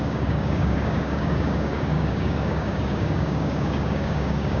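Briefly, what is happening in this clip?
Steady rushing hiss of a hose's water jet spraying onto the iron ore and the steel of a barge hold, over a steady engine drone.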